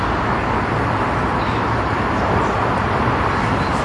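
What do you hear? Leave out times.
Steady, faint rumble and hiss of a diesel passenger train approaching in the distance, with a few faint high chirps.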